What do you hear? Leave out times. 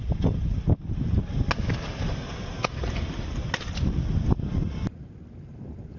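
Scattered gunshots.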